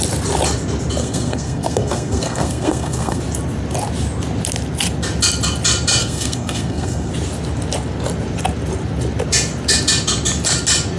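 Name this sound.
slime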